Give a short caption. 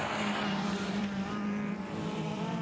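Race car engines on a dirt autocross track, revving hard, their pitch climbing and falling over and over through gear changes and corners.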